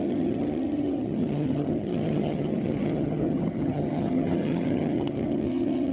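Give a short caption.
Motocross bike engine running hard through a race lap, its pitch rising and falling again and again with the throttle and gear changes.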